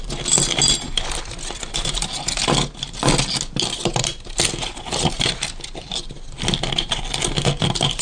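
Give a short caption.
Irregular small clicks, taps and scrapes of a repaired spring and its small metal spool being handled and fitted back together by hand.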